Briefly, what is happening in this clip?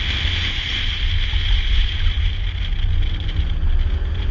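A 2007 Subaru Legacy GT spec.B setting off and driving hard through an autocross course. From a camera outside the driver's door it is mostly wind and road rush over the car's engine.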